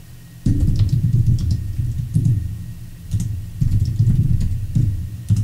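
Typing on a computer keyboard: a run of keystrokes with dull thuds begins about half a second in and goes on in quick bursts.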